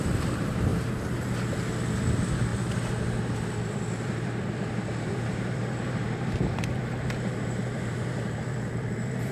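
Combine harvester's engine running steadily, a low even hum, with wind on the microphone and rice straw rustling, loudest near the start.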